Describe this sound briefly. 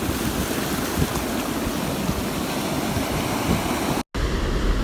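Ocean surf breaking and washing up a sandy beach, with wind buffeting the microphone.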